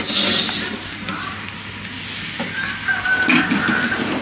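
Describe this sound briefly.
Scattered clinks, knocks and clatters of cooking utensils being handled at a wood fire: fire tongs, a soot-blackened kettle and a plastic cup.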